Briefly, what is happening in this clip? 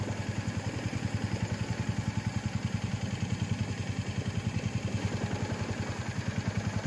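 A small longboat's motor running steadily under way, with the hull moving through the water.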